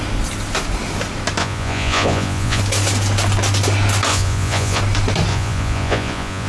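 Scattered light clicks and knocks of a power cable and small items being handled, with one sharper knock about four seconds in, over a low steady hum.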